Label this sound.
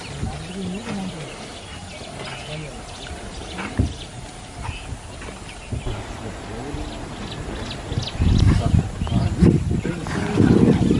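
vehicle engine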